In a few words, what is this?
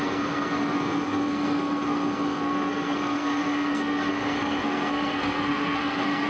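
jet engine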